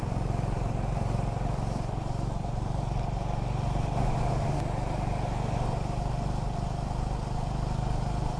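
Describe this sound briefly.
Honda H'ness CB350's air-cooled single-cylinder engine running steadily through its stock exhaust as the motorcycle cruises.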